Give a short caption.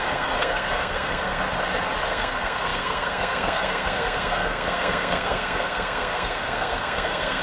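Foster steam traction engine standing in steam, hissing steadily as steam vents from it, with no exhaust beat.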